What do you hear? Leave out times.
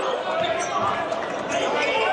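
Loud in-gym game sound during a basketball possession: a basketball bouncing on the hardwood court, with shouting voices and the crowd echoing around the hall.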